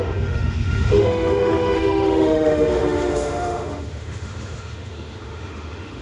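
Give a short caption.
Amtrak Texas Eagle passenger train's locomotive horn finishing its grade-crossing signal.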